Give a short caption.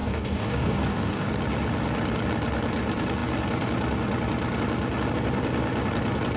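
Two door-slammer drag cars sitting at the starting line with their engines running.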